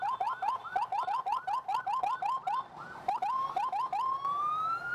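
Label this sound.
siren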